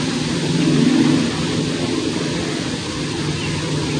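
Steady outdoor background noise with a faint low drone, swelling slightly about a second in.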